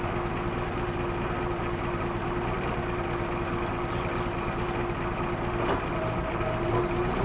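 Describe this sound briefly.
Large forklift's engine idling steadily.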